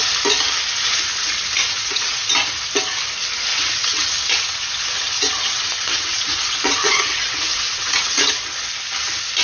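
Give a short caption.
Sliced onion and garlic sizzling in oil in a small stainless steel pan while being sautéed.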